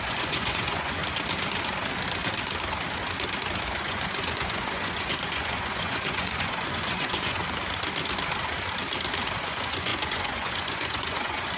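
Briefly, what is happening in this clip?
A long string of HO scale model covered hopper cars rolling past on the track, their wheels making a fast, even clicking clatter.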